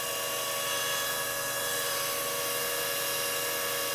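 Hydraulic power-steering test bench running steadily, a whine of several steady tones, as it pressurises a rebuilt Adwest steering box with ATF to check its new low-pressure seal for leaks.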